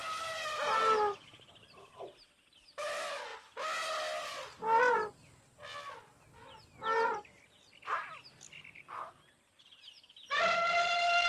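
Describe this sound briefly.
Elephants trumpeting: a string of short trumpet calls.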